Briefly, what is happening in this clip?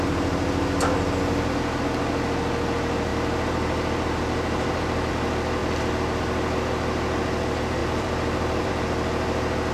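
Engine of the crane hoisting a tower-crane mast section, running steadily with a low drone.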